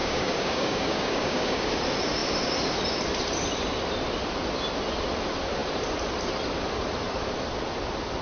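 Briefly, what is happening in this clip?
Soft, steady outdoor hiss, like rustling foliage or distant water, with a few faint, short high bird chirps, slowly fading out.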